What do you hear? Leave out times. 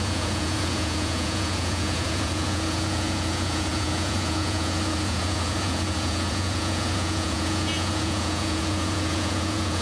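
Diesel engine of a PBR-400U-RS ballast regulator running steadily with a deep hum, the machine working slowly along the track.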